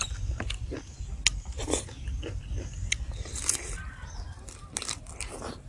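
Close-miked chewing and biting as a person eats stir-fried blue crab, heard as a string of irregular sharp mouth clicks and smacks.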